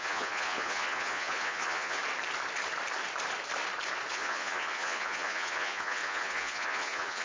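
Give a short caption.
Church congregation applauding, breaking out at once and holding steady.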